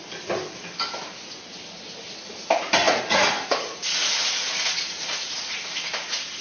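Metal spoon clinking and scraping in a frying pan, with a few loud clatters about two and a half seconds in. From about three and a half seconds in, a loud, steady sizzle of octopus pieces frying in hot oil as they are stirred.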